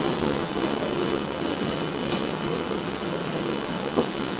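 Steady loud drone of commercial kitchen machinery, like fans, with two soft slaps of hands on dough on a floured bench late on.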